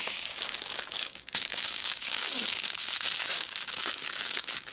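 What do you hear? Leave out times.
Foil wrappers of Bowman Draft Jumbo baseball card packs crinkling as they are torn open and crumpled by hand.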